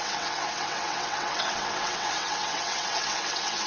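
Masala-coated prawns sizzling steadily in hot coconut oil in a pan as a spoon turns them over.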